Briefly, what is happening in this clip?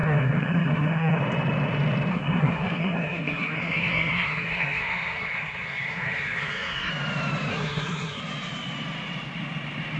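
Boeing 727 jet airliner rolling on a wet runway: a loud, steady rush of engine noise over a low rumble.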